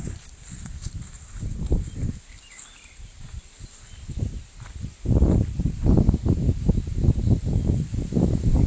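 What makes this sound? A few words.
wind noise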